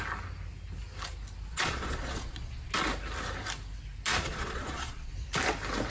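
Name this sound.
knocking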